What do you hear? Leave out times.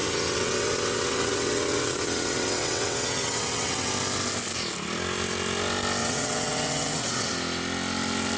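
Husqvarna 324L string trimmer's small four-stroke Honda engine running under load while its nylon line cuts grass.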